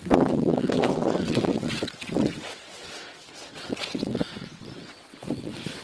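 Footsteps walking on a bare earth bank, with rustling and handling noise from the moving camera, loudest in the first two seconds and then lighter, scattered steps.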